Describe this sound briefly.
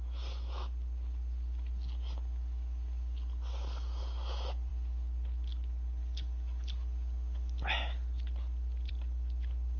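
A person eating instant cup noodle soup with wooden chopsticks.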